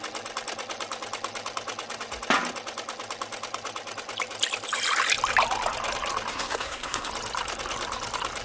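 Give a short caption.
Small electric motor driving a miniature belt-driven grinder, giving a fast, even rattle throughout.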